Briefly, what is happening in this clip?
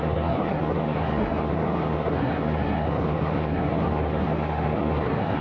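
Cessna 172's piston engine and propeller droning steadily in cruise flight, heard inside the cockpit with a constant rush of wind noise.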